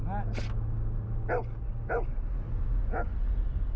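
A dog barking inside a moving car's cabin, about five short separate barks spread over a few seconds, over the steady low drone of the engine and road.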